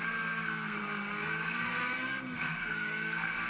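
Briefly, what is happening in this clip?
Ford Puma race car's engine heard from inside the stripped, roll-caged cockpit, running hard under acceleration.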